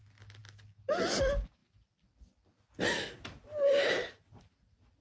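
A woman crying: three gasping, half-voiced sobs, the first about a second in and the last two close together near the middle.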